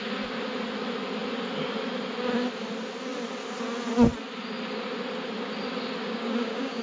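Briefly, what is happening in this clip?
Honey bee swarm buzzing steadily around a hive box as the bees settle into it, a continuous low hum.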